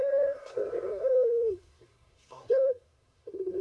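Female Barbary dove (puter pelung) giving its rhythmic "crying" call. A long, drawn-out coo ends with a sag in pitch, a short note sounds in the gap, and near the end the next call starts with a quick rolling stutter.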